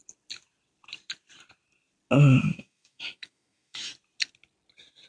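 A person chewing a breaded chicken tender dipped in ranch and hot sauce close to the microphone: scattered wet mouth clicks and smacks, with one brief louder sound about two seconds in.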